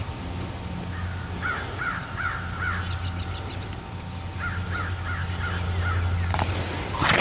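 Crows cawing in two runs of about five caws each, with a faint low hum underneath. Near the end comes a short, loud rush of noise, the loudest sound here.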